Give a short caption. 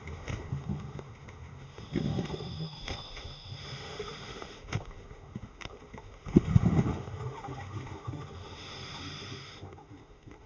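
A diver's exhaled breath bubbling out underwater.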